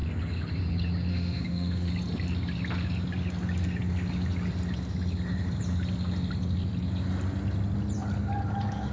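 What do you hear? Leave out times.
Wooden canoe paddle dipping into calm river water.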